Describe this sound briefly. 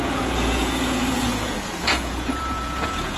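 Caterpillar 434E backhoe loader's diesel engine revving and easing off as the machine drives and pushes soil with its front bucket, its pitch rising and falling with the throttle.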